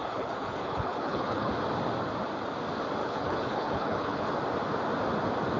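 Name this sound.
surf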